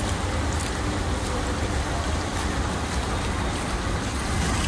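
Water running down a stepped cascade fountain, a steady rushing, with wind buffeting the microphone in a low rumble; it gets a little louder near the end.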